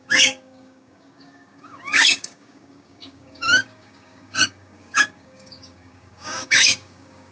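Nias hill myna calling vigorously: six loud, short calls a second or two apart, sharp shrieks, several with a rising whistle.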